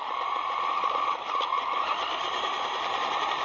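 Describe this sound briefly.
Brushless electric motor and drivetrain of a ZD Racing Pirates 2 RC truck whining under throttle, over a steady rushing hiss, as heard from an onboard camera.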